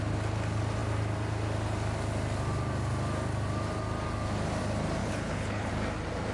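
Steady low hum of a running engine.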